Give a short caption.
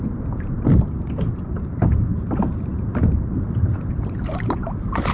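Water splashing and sloshing against a fishing kayak, with knocks and rubbing on the hull.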